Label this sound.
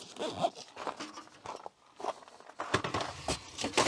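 rustling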